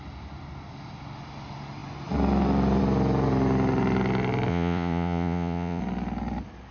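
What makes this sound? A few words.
semi truck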